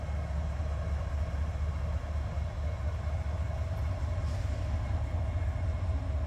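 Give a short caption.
CSX diesel-electric locomotive running with a steady low rumble as it leads a train of autorack cars slowly past.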